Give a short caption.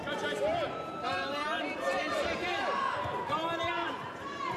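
Several people shouting and calling out in a large hall, voices overlapping, with a few faint thuds.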